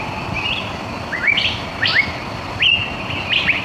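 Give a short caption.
Birds calling: short, sharp chirps repeating throughout.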